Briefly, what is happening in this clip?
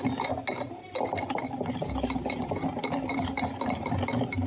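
Hand whisk stirring a runny egg-yolk batter in a glass bowl.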